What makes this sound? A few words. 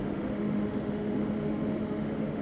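truck engine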